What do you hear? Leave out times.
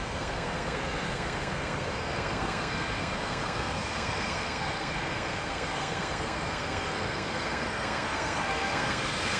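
Boeing 737-700 BBJ's CFM56-7 turbofan engines running at taxi power, a steady jet rush with a high whine.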